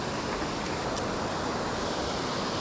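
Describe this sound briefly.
Water rushing steadily over a low-head dam spillway.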